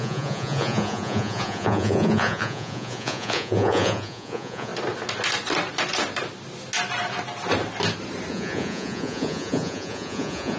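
Scattered clicks and knocks as wire connectors are pulled off a CRT TV's main circuit board and the board is handled and set down, with the loudest knocks about one and a half and three and a half seconds in.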